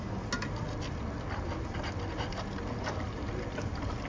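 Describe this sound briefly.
Metal spatulas scraping and clicking against a flat-top griddle and a wok, a scattered string of short knocks and scrapes over a steady low hum.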